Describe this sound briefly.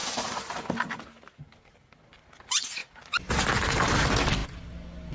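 A car tyre rolling over and crushing objects on asphalt.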